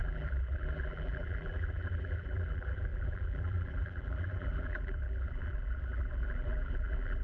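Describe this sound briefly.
Yamaha YXZ1000R SS side-by-side's three-cylinder engine running under way on a dirt trail, heard from inside the cab.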